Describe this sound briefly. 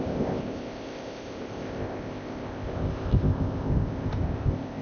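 Wind buffeting the microphone in gusts over gently lapping sea water.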